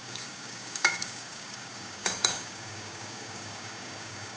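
Diced potatoes frying in hot oil in a metal pot, a steady sizzle. A perforated metal skimmer clinks against the pot with a short ring once about a second in and twice in quick succession just past two seconds.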